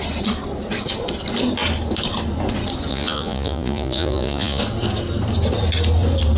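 Two people eating rice and curry with their fingers: chewing and wet mouth sounds, with scattered short clicks of fingers mixing rice on the plates, over a low steady hum.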